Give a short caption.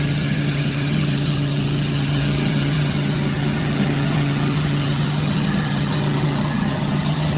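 An engine running steadily at a constant speed, with an even, unchanging note.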